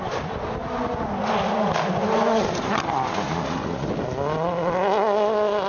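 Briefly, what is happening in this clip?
Rally car engine at high revs. The pitch falls as the car slows, with a few sharp pops.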